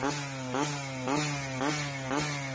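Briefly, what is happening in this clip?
Yamaha F1ZR's 110 cc two-stroke single-cylinder engine breathing through an SMR Jogja racing exhaust: idling steadily.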